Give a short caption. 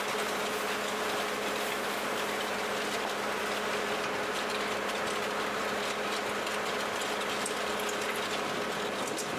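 Skid steer engine running steadily while the hydraulically driven Danuser MegaMixer steel auger churns concrete mix in the bucket.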